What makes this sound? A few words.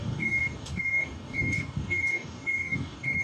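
truck beeper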